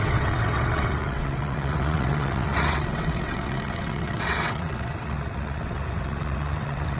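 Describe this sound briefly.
Swaraj 744 FE tractor diesel engines running under heavy load, the engine note rising and falling several times as the revs change while the tractors strain to pull a loaded trolley out of mud.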